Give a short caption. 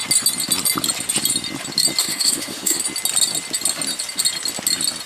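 Beagles sniffing and scuffling through dry leaf litter with their noses to the ground, working a rabbit's scent, with no baying.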